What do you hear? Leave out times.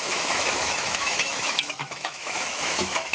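Pieces of freshly made wood charcoal being pulled out and tumbling against each other.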